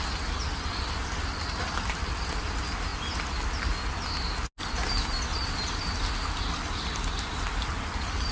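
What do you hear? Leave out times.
Steady hiss like rain, with faint high chirping coming and going.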